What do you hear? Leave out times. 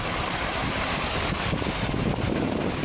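Wind buffeting the microphone, with small waves lapping and washing on the sand of a calm beach.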